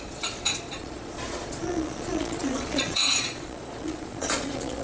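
Forks clinking and scraping on dinner plates while people eat: a few light clicks, then a louder clatter about three seconds in.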